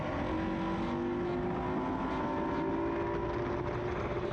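2004 Mercury 150 EFI V6 two-stroke outboard running at speed, pushing a Triton TR-186 bass boat across a lake, with heavy wind and water rush over a steady engine tone. It cuts in suddenly right at the start.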